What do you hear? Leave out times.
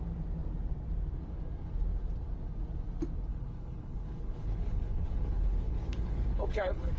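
Land Rover Defender 90's 2.2-litre four-cylinder turbodiesel and road noise at driving speed, a steady low drone heard from inside the cabin.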